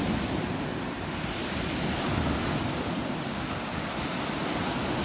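Steady surf washing onto an ocean beach, with wind on the microphone.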